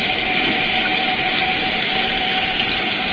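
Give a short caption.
A machine running steadily: an even hiss with one constant hum tone through it, unchanging in level.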